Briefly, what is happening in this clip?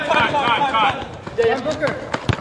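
Players shouting to one another during an arena soccer game, the words unclear, with sharp knocks of the ball being kicked against the hard court and boards and the patter of running feet.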